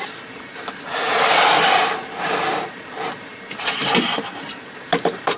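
Tableware handling at a meal: a rustle, then a few sharp clicks of wooden chopsticks against a ceramic rice bowl near the end.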